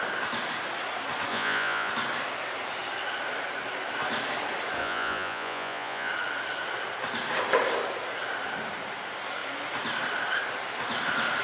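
Electric on-road RC touring cars with 21.5-turn brushless motors racing on a carpet track: the whine of their motors and gearing rises and falls as they pass. There is a sharp knock about seven and a half seconds in.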